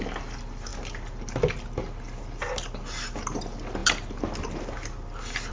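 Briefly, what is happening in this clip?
Close-miked eating: wet chewing and slurping of noodles and meat, with scattered small clicks of chopsticks against bowls and dishes, over a steady low electrical hum.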